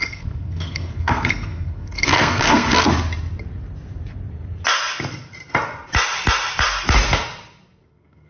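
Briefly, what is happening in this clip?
Hand tools at work on motorcycle parts: a series of short strokes and knocks, irregular in spacing.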